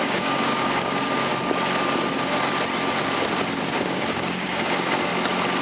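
Small boat's outboard motor running steadily at low speed, a constant engine hum with a steady hiss over it.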